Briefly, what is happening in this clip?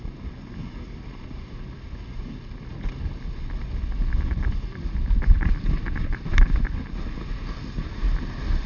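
Canoe hull sliding and scraping over packed snow, with wind rumbling on the camera microphone.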